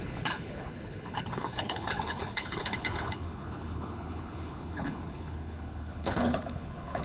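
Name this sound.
hammering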